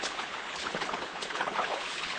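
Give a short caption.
Shallow stream running over rocks, with a few short splashes as feet step through the water.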